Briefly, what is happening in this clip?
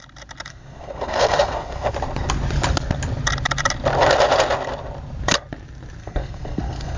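Paintball marker firing, picked up close by a camera mounted on the gun.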